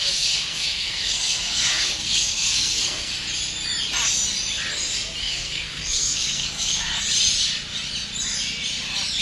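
Many birds chirping and calling at once in a dense, continuous chorus, with a low rumble underneath.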